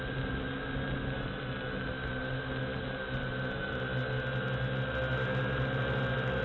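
A small motor running steadily and loudly close to the microphone, a constant whine at a fixed pitch that wavers only slightly.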